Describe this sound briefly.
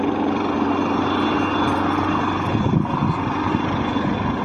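HM Coastguard search-and-rescue helicopter flying overhead, its rotors and engines giving a steady drone.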